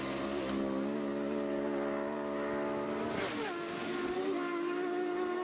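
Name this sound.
motorcycle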